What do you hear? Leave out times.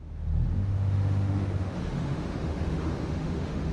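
Narrowboat's diesel engine running with a low steady hum.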